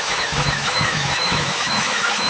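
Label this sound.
circular saw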